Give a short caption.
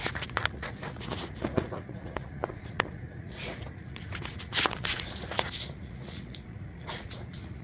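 A dog moving about and nosing around a fabric recliner: scattered light scrapes and clicks of paws and handling.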